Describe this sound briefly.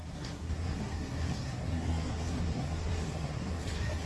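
Scania L94UB bus heard from inside the cabin while driving.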